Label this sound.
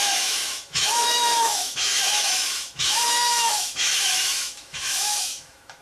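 air pump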